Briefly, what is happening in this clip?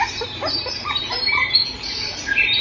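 Newborn Australian Shepherd puppies squeaking while they nurse, a busy, continuous run of short, high chirping squeaks.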